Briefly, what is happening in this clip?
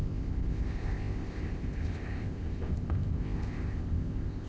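Car driving along a city street, heard from inside the cabin: a steady low rumble of engine and tyre noise.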